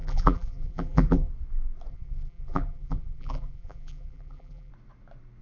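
Folding knife slitting the seal on a sealed trading-card box, then the cardboard box being pulled open: a run of short crackles and scrapes over the first four seconds, then quieter handling.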